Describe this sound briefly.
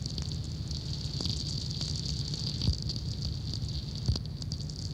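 Sferics, natural radio impulses from distant lightning made audible through a receiver: irregular crackling clicks over a steady hiss.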